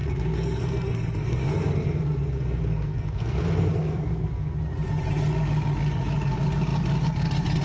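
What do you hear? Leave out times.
Twin-turbocharged engine of a Jeep Cherokee XJ running at a steady idle with a low rumble.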